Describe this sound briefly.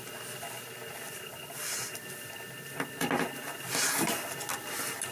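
Plastic Lego bricks being handled and pressed together on a tabletop: scattered light clicks.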